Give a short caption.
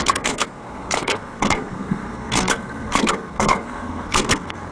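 Vintage Bar-Let portable typewriter being typed on one key at a time, each typebar striking the platen with a sharp clack.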